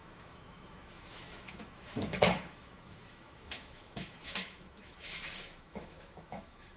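Hands handling radial component carrier tape and splice tape: irregular crinkling rustles and sharp small clicks, loudest near two and a half and four and a half seconds in.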